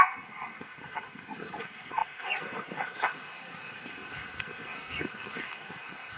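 A working dog barks once, sharply, near the start as it works a mob of cattle, over a steady high hiss with scattered short bird chirps.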